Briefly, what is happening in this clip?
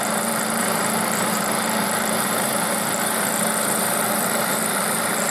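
Milling machine spindle running while a carbide end mill cuts a flat into a stainless steel bolt head.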